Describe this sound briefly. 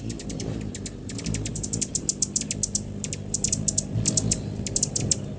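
Small birds chirping: quick runs of high, thin chips and ticks, coming in several stretches.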